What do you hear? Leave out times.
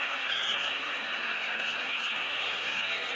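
Bald eagle nestlings peeping while being fed.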